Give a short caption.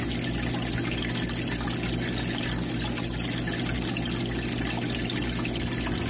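Aquarium filter water splashing and trickling into the tank surface, with a low steady hum from the pump underneath and an occasional sharper splash.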